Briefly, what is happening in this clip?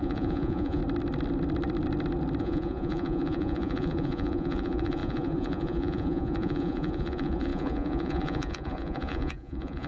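Riding noise from a bicycle picked up by a GoPro: a steady, loud rush of wind and tyre rumble.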